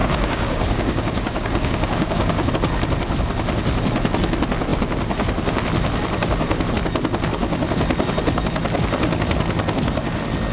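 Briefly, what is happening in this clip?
Helicopter running at lift-off power, the steady chop of its rotor filling the sound as it rises off an offshore helideck and flies away.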